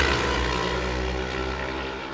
Jacksons Ln, Scarborough, UK - olivers mount road racing ... 2021 ...
bob smith spring cup ... twins group B practice ... dpa 4060s to MixPre3 ...
22 May 2021, 10:32